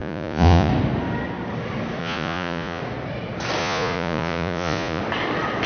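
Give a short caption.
Ice hockey play in a rink.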